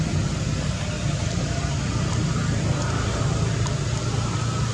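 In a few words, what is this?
engine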